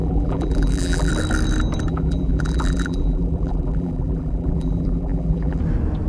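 Spinning reel's mechanism whirring with a metallic ring in two short spells, about half a second in and again about two and a half seconds in, over a low steady rumble.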